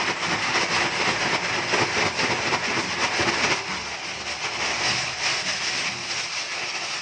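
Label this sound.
plastic bag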